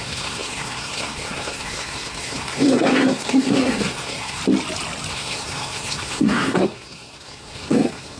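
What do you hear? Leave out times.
Water trickling and splashing steadily.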